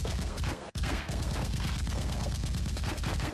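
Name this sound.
machine gun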